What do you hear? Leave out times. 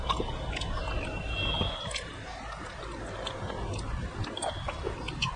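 Close-up eating sounds: fingers mixing rice and a wet vegetable curry on a steel plate, and chewing with many small sharp mouth clicks and smacks.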